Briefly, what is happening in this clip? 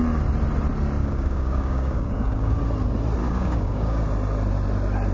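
BMW GS Adventure's boxer-twin engine running steadily, a low continuous motor sound.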